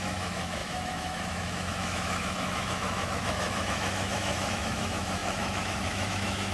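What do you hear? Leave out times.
Diesel engine of a heavily loaded multi-axle lorry pulling slowly up a steep hairpin bend, a steady deep engine drone under load.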